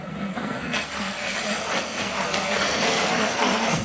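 A vehicle driving through a flooded ford: its engine runs under a loud hiss of splashing water that builds over about a second, stays up, then drops off sharply about three and a half seconds in.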